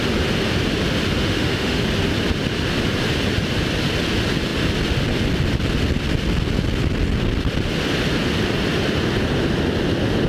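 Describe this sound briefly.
Race car engine running at speed on track, under heavy steady wind and road noise, its faint engine note sliding slowly down and up with the throttle.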